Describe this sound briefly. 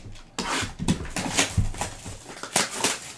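Plastic wrapper of a trading-card pack crinkling and tearing as it is opened by hand, with a few dull knocks mixed in.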